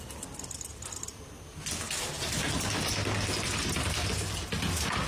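A rapid, dense rattle of small clicks that starts about two seconds in and grows louder.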